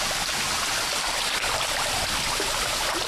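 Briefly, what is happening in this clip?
Muddy creek water flowing steadily around a person wading waist-deep in it.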